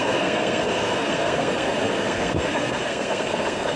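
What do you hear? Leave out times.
Steady roar of breaking ocean surf and whitewater washing over shoreline rocks.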